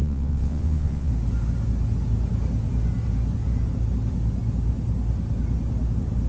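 Steady low rumble of a roll-on/roll-off ferry under way, with an even rushing noise above it.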